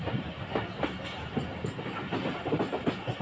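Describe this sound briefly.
Passenger train running along the line, heard from aboard: steady rumble and rush of the ride with a rapid, continuous clatter of wheels on the rails.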